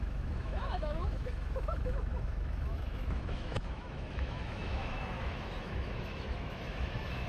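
Private jet on final approach, its engines a faint high whine that comes in about halfway through over steady wind and surf noise.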